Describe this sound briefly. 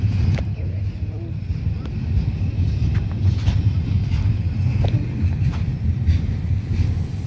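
Double-stack intermodal freight train rolling past: a steady rumble of steel wheels on rail, with scattered clanks and clicks.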